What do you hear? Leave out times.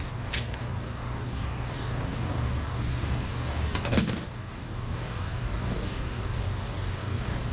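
Steady low rumble of background noise, over which a block of bluefin tuna is handled on a wooden cutting board.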